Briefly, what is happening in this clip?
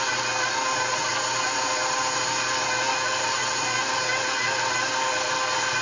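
Stand mixer motor running at a steady speed, a constant hum with a steady whine, its dough hook kneading a sticky bread dough in a stainless steel bowl.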